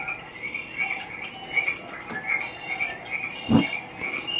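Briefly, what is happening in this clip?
Nature soundtrack of a cat-entertainment DVD played through a TV.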